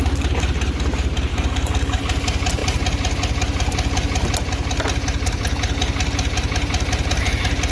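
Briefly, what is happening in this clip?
Tractor engine idling steadily with an even low pulsing hum.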